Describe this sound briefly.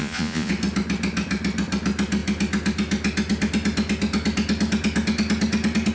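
2005 Honda Shadow Spirit 750's V-twin running cold without choke just after start-up, loud and pulsing through Vance & Hines Straightshots pipes with no baffles.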